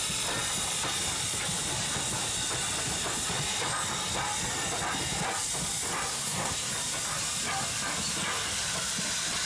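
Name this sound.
steam locomotive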